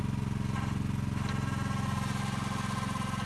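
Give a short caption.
Wheel Horse garden tractor engine running steadily under load while it pulls a single-furrow plough through garden soil.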